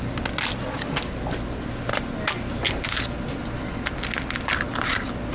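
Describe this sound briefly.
Fillet knife (an 8-inch Dexter Sportfish) cutting a blackfin tuna loin away along the backbone. The blade makes irregular short scrapes and clicks against the spine and bones, some in quick clusters.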